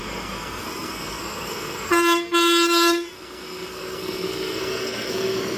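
Bus horn sounding twice, a short toot then a longer blast about two seconds in, over the engine and road noise of a bus that grows louder as it approaches and passes close.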